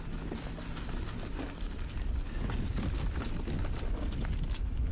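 Giant Trance 29 mountain bike riding fast over dirt singletrack, with wind noise on the microphone as a steady low rumble and frequent clicks and rattles from the bike and its tyres over the trail.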